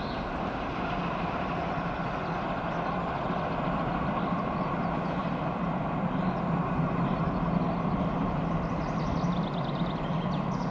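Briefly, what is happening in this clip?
DR class 65.10 steam tank locomotive working a passenger train, its exhaust and running gear blending into a steady rumble heard from a distance.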